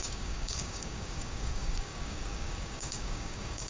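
A few separate, sharp clicks of computer keys and a mouse, spaced unevenly over a faint steady hiss: two near the start, a close pair about three seconds in, and one more near the end.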